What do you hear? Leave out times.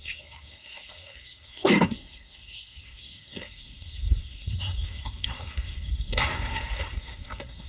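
Dishes being washed by hand: faint clinks and rubbing of metal pots and a kettle in water.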